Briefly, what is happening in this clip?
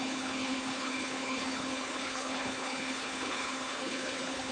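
Several robot vacuum cleaners running at once: a steady whirring hum of their motors and brushes.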